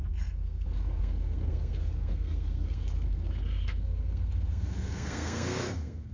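Engine of a vintage vehicle running as it drives, heard from inside the cab as a steady low rumble. About four and a half seconds in, the rumble fades under a brief louder rushing noise.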